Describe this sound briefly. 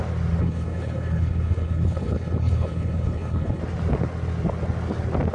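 Outboard motor of a following launch running steadily, with wind on the microphone and water slapping.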